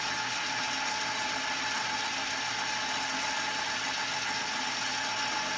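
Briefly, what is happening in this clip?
Small metal lathe running steadily while a twist drill bores into the centre of a spinning brass crown-wheel blank.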